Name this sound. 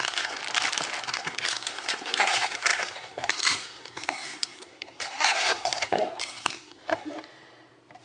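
card packs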